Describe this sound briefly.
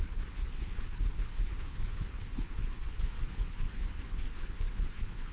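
Low, fluctuating rumble of outdoor background noise.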